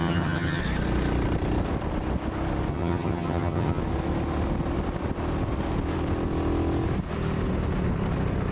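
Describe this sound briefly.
Go-kart engine running hard and lapping, its pitch climbing slowly as it gathers speed and dropping sharply several times as the throttle comes off for corners, over a heavy low rumble.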